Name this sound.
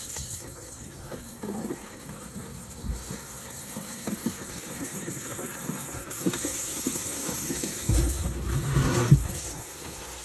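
kitchen faucet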